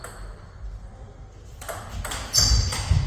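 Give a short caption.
Table tennis rally.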